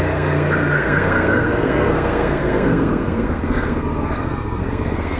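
Suzuki V-Strom adventure motorcycle's engine running as the bike pulls away and rides out onto the street, its note rising and falling with the throttle.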